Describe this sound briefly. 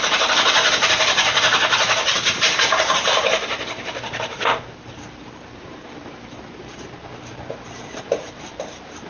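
Shaving brush scrubbing lather over a stubbly face: a faint rasp.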